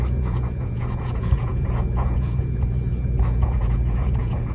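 Pen writing on lined notebook paper: a run of short, irregular scratching strokes as handwritten words are formed, over a low steady hum.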